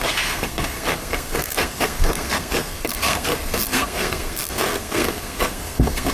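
Whiteboard eraser wiping marker off a whiteboard in many quick, faint rubbing strokes, with a single knock about six seconds in.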